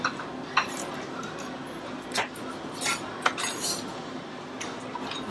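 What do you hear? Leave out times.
Metal cutlery clinking and scraping on ceramic plates while eating.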